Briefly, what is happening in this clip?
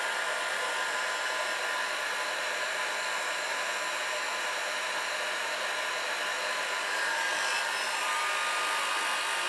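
Hot air gun blowing steadily while it shrinks heat-shrink tubing, with a fan whine over the rushing air.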